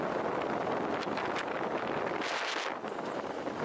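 Wind buffeting a helmet-mounted camera's microphone high on an exposed platform, a steady rushing noise with a brief louder hiss about two and a half seconds in.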